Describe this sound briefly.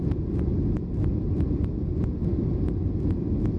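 Steady low rumble of a Boeing 737-800's CFM56-7B engines and the airflow over the fuselage, heard inside the cabin during the climb-out.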